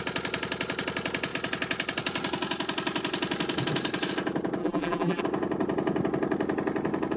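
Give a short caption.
Petter AC1 single-cylinder air-cooled diesel engine running steadily with a rapid, even knock, its freed-up injection pump letting it run like new.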